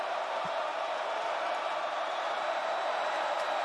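A large stadium crowd making a steady, loud noise, a continuous din of many voices with no single call standing out.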